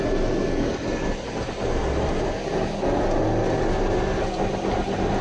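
Car running, heard from inside the cabin: a steady mix of engine and road noise.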